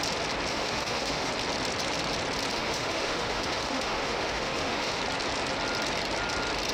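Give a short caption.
Heavy rain falling in a steady hiss, with a freight train of autorack cars rolling slowly past underneath it.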